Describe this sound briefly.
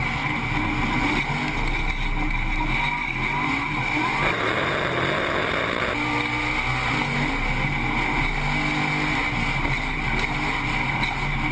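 Off-road race truck engine running hard at racing speed, its revs rising and falling through the corners and jumps.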